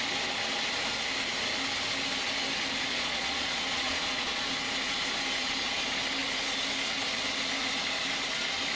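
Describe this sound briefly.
Band sawmill running steadily, its blade ripping lengthwise through a large log.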